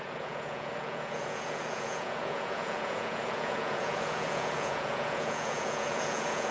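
CNC lathe spindle running with a steady whir while a turning tool takes cuts on the end of the bar stock. A faint high tone comes and goes several times.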